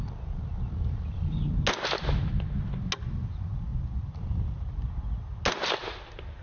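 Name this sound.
rifle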